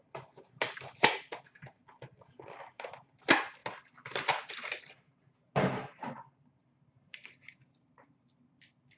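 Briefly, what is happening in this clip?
Trading-card packs and cards being handled and opened by hand.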